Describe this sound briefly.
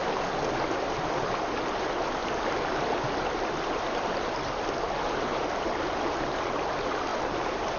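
Stream water rushing over rocks in a steady, even wash of sound with no changes.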